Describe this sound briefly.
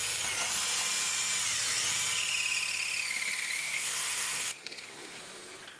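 Power drill boring a small pilot hole through a camper's cabinet back and outer wall. Its whine rises and falls in pitch as the bit works through the wall.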